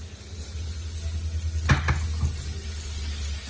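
Raw shrimp sizzling as they hit hot scallion oil in a nonstick frying pan, a steady hiss. A couple of sharp knocks against the pan about two seconds in as they are pushed around.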